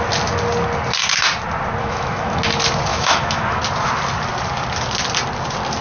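Small clear plastic parts bag crinkling and crackling as it is pulled and torn open by hand, in short bursts of sharp crackles.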